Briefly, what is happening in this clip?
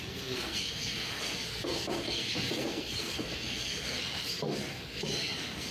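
Birds chirping in the background.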